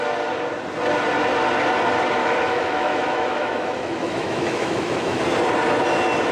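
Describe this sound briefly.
CSX freight train passing close by.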